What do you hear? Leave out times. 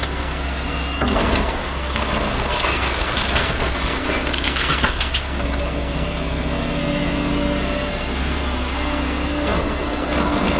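Excavator diesel engine running as the boom and bucket work, with two long stretches of rough scraping and clattering as cinder blocks are pulled off a block chimney and fall.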